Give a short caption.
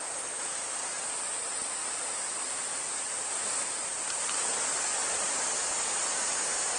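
A steady, high-pitched chorus of insects.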